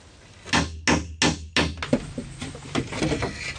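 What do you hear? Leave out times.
Hammer driving nails into wooden planks, in runs of quick, sharp blows with short pauses between.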